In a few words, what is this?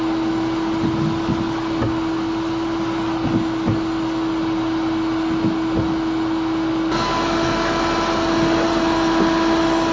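vacuum cleaner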